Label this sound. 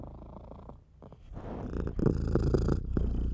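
cat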